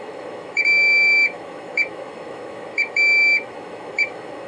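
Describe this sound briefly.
Fluke 289 multimeter's test beeper sounding as its probes touch a capacitor's pads, signalling continuity to ground on one side. It gives a steady high beep.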